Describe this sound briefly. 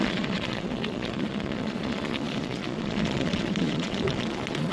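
Mountain bike tyres rolling over a wet, muddy track.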